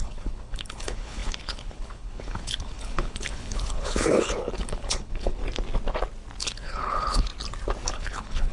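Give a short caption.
Close-miked eating of a cooked egg: a person bites and chews, with crisp crunching clicks and wet mouth sounds.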